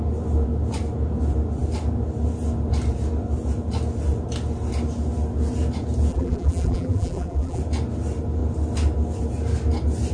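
Soft, irregular rustling and crackling of hands moving through curly hair, over a steady low hum.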